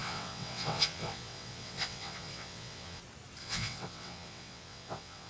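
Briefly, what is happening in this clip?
A few faint clicks and light knocks from handling light fishing tackle.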